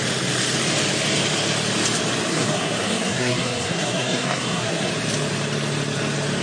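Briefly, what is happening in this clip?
ATV engine running under way, its pitch rising and falling as the throttle changes.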